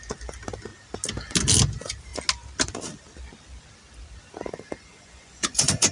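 Light clicks and knocks from handling around the steering column and ignition key, with a quick run of sharp clicks near the end, the loudest sound. The engine is not running.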